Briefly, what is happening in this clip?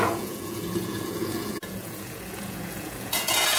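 Metal spatula scraping and knocking against a steel kadai as thick, simmering tamarind paste is stirred, with a light sizzle.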